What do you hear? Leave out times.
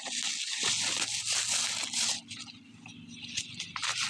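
Bubble wrap and plastic packaging crinkling, crackling and tearing as it is pulled off a cardboard box, in stops and starts with sharp crackles.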